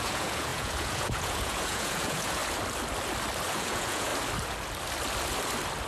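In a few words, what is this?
waves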